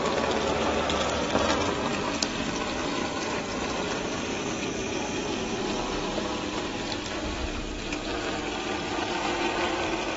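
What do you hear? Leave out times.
009 gauge model train running along the track: a steady rushing whir from its small motor and wheels, with a few faint clicks.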